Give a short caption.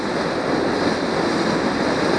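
Small motorboat running across open water: wind buffeting the microphone and water rushing past the hull, over the Johnson 90 hp outboard motor.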